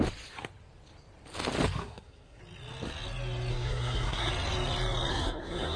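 A steel shovel striking and scraping through sand twice, then a compact tractor with a front-end loader running as it drives up a dirt track. The engine grows louder for about a second and then holds steady.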